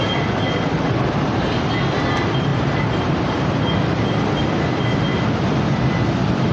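Light rail train pulling out along the station platform, a steady running noise of wheels on rail with a faint high whine from its traction motors.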